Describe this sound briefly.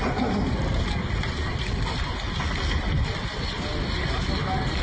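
Cattle lowing.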